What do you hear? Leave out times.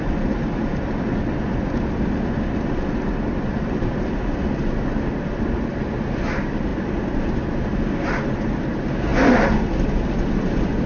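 Steady road noise of a car cruising at constant speed, engine and tyres heard from inside the cabin.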